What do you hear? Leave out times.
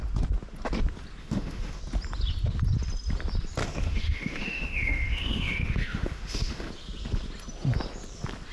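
Footsteps walking on a paved path, a run of short knocks over a low rumble from the moving microphone.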